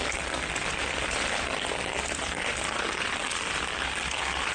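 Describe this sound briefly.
Heavy rain drumming on an umbrella and pattering on pavement, a dense steady patter of drops.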